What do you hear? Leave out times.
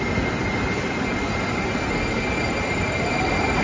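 Moscow Metro 81-760/761 'Oka' train in a station.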